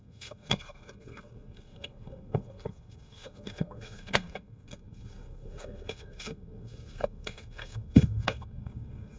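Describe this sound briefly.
A deck of oracle cards being shuffled by hand: soft, irregular riffling and tapping of the cards, with a few sharper clicks.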